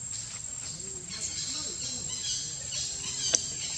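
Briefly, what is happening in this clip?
Outdoor ambience of insects chirring.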